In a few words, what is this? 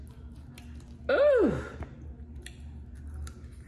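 woman eating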